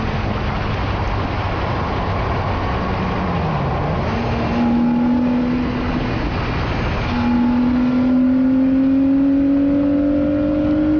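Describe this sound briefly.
BMW E46 race car at speed on a track.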